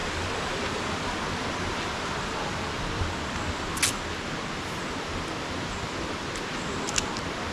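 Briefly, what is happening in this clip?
Steady rush of waterfall and stream water.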